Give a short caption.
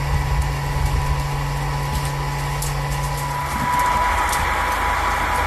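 Steady hum of a small electric motor, most likely the bubble machine's fan.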